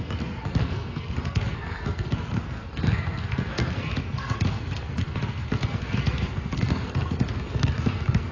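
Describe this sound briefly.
Many basketballs being dribbled at once on a hardwood gym floor, a dense, irregular patter of bounces that never settles into one rhythm, with children's voices calling out over it.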